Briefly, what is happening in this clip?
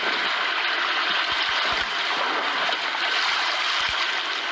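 Rushing white water of a river rapid.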